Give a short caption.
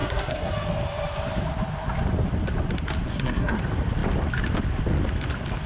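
Wind buffeting a bicycle-mounted action camera's microphone as the bike races at speed: a steady low rumble with scattered light clicks.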